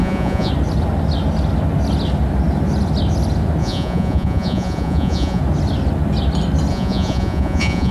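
Small birds chirping in short, high, falling chirps, about two a second, over a steady low mechanical rumble. About seven and a half seconds in there is a sharp click, then a brief rapid ticking.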